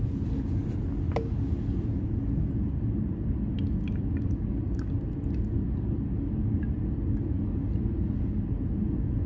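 Steady low rumble of room noise, with one light click about a second in and a few faint ticks a little later while water is poured into a graduated cylinder.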